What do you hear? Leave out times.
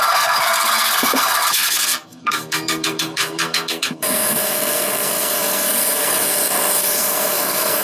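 Hand-sanding body filler on a motorcycle fuel tank with sandpaper.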